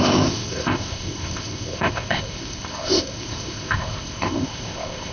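A spoon scraping and stirring grated onion in a large aluminium pot for about half a second, then a few faint scattered ticks, likely from the onion cooking in the fat.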